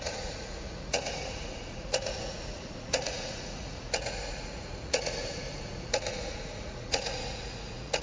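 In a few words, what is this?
clock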